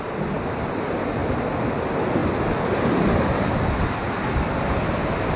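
Whitewater rapid rushing around an inflatable raft: a steady, loud wash of churning river water.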